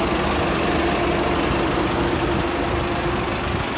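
Volvo bus engine idling steadily, heard close to the rear engine grille, cutting off suddenly at the end.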